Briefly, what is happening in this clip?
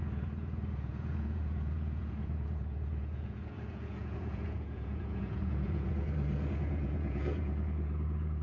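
Scania 164L 480's V8 diesel engine running as the truck drives along, heard from inside the cab.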